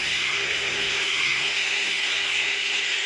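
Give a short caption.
Zip-line trolley pulleys running along a steel wire rope.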